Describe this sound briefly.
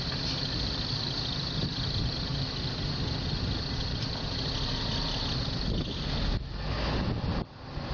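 Busy street traffic noise.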